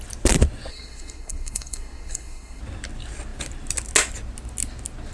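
Kitchen scissors cutting into the shell of a cooked king crab leg: a string of small crackling clicks, with one sharp crack of the shell about four seconds in. A dull thump comes about half a second in.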